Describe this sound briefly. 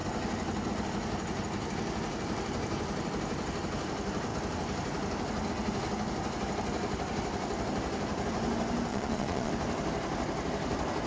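Bomag BW212D-2 single-drum vibratory roller running steadily, its diesel engine and vibrating steel drum compacting earth fill in rocking-mode vibration.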